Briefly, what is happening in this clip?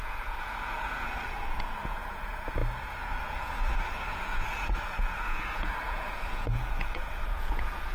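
Bicycle ride on a slab-paved pavement beside a road, heard through a helmet-mounted action camera.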